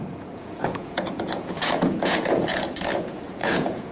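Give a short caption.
Hand ratchet clicking in short runs, with pauses between, as bolts at the fuel filler opening are tightened down.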